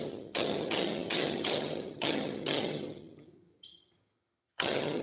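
Latex balloons bursting one after another: seven sharp bangs in quick succession, then a pause of about two seconds and one more bang, each followed by a ringing room echo.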